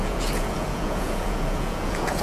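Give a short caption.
Steady room noise: a low hum with hiss, with a few faint clicks scattered through it.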